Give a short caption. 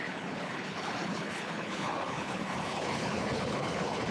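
Freight train of loaded car-carrier wagons rolling past.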